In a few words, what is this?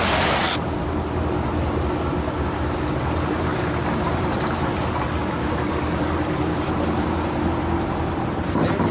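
boat engine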